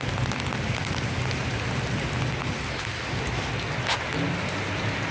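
Steady rain falling on wet pavement and puddles: an even hiss with scattered sharp drop ticks, over a low steady hum.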